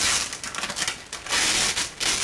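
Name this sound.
tape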